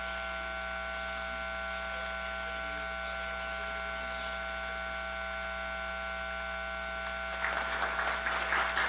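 Steady electrical buzz and hum, several high steady tones over a low mains hum, from the recording or sound system. About seven and a half seconds in, an irregular patter of clicks and rustling starts over it.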